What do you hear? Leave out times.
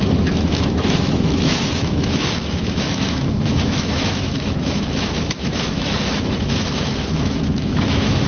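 Heavy rain pelting a vehicle's roof and windshield as a dense, steady wash with many small individual hits, over a low rumble, heard from inside the cabin.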